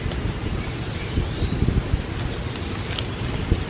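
Rustling and small crackles from dry leaf litter and a plastic bag as chanterelle mushrooms are picked off the forest floor and bagged, over a low rumble of wind on the microphone.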